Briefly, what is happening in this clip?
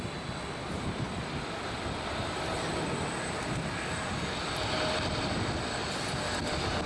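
Boeing 777-300ER's GE90-115B turbofan engines on final approach, a steady jet rumble with faint whining tones, mixed with wind buffeting the microphone.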